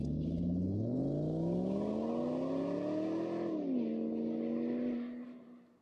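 Engine revving: it runs steadily at low speed, climbs in one long rising sweep, drops back quickly and holds, then fades out about five seconds in.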